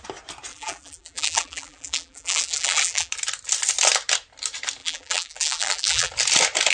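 Foil Yu-Gi-Oh! Genesis Impact booster pack wrapper being torn open by hand, crinkling and crackling. It starts sparse and grows dense and louder from about two and a half seconds in.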